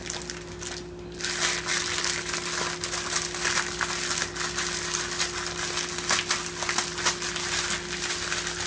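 Keebler Town House crackers being crushed by hand into crumbs: a steady run of small crunching crackles that begins after about a second and a half.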